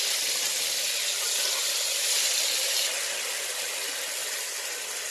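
Sliced onions sizzling in hot oil in an aluminium pressure cooker: a steady frying hiss that eases slightly about three seconds in.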